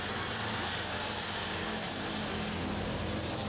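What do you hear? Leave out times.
Street traffic noise.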